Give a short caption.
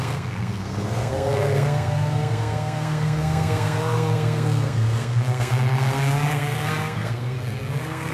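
Several figure-8 derby cars' engines running hard on a dirt track, their pitch climbing and dropping again and again as the cars accelerate and back off through the turns.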